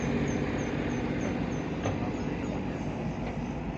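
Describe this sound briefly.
Volvo excavator's diesel engine running steadily as the machine digs, with scattered knocks of the bucket against soil and stones.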